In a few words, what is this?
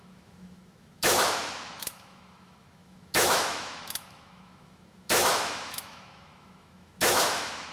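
revolver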